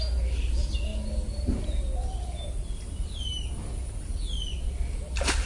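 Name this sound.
birds, water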